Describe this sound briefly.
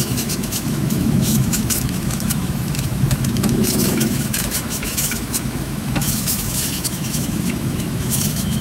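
Craft foam pieces being handled and pressed together by hand: faint rubbing and scratching of foam with scattered small clicks as a piece is pushed onto its plastic connector.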